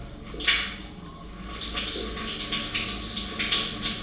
small mics placed in the drainage well on the street